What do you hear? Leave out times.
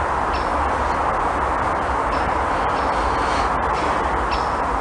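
Steady outdoor background noise with short, high bird chirps repeating at irregular intervals, sometimes two or three close together.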